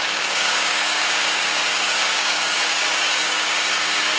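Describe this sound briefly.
Pressure washer running steadily, driving a 24-inch VEVOR stainless-steel surface cleaner whose spinning spray arm jets water onto concrete. It makes a constant loud hiss of spray over the machine's steady hum.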